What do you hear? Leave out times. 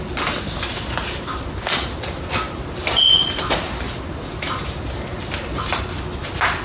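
Small slip of paper handled and folded by hand, crinkling in irregular sharp crackles, with a few short high chirps among them.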